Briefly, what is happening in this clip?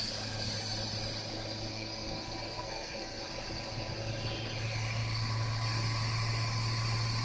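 Freshly repaired Saccardo high-speed electrospindle running steadily under a variable-frequency drive, a low hum with a steady high whine over it.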